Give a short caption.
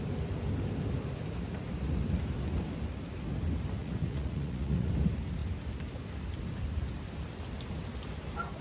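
Heavy thunderstorm downpour hissing steadily on the yard and patio.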